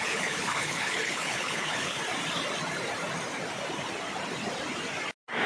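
Water rushing and splashing down a rocky cascade, a steady hiss. It cuts out for an instant near the end and comes back louder.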